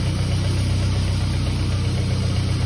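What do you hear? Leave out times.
Boat engine running steadily at an even, low pitch.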